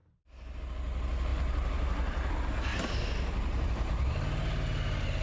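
Honda NC750X motorcycle's parallel-twin engine running steadily close to the microphone, starting suddenly about half a second in.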